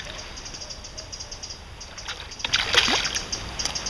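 A hooked Atlantic salmon thrashing and splashing faintly at the river surface, the splashes coming about two to three seconds in, with a faint, fast, even ticking behind them.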